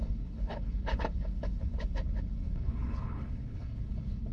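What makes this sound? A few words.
caliper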